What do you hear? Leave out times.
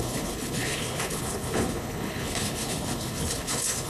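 Scratchy rubbing of colouring on paper at a table.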